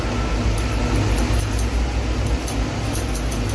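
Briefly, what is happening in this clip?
Barber's scissors snipping hair in short runs of quick metallic clicks with pauses between, over a steady low hum.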